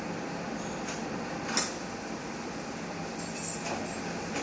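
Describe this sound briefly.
Newmed Kronos S steam autoclave running with a steady mechanical hum. A few sharp clicks sound over it.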